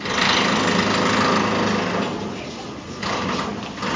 London Borough of Southwark, Greater London, UK - Construction Work at Blackfriars Bridge
1 February